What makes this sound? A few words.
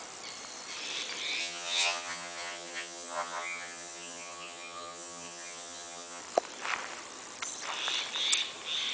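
insects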